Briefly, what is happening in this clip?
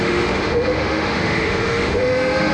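Sport motorcycle engine accelerating hard through the gears.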